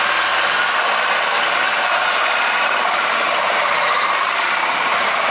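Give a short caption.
Cordless drill running a hole saw through a Fermacell gypsum-fibre drywall board, a steady grinding whine.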